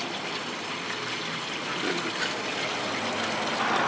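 Swimming-pool water lapping and trickling close by, a steady watery hiss.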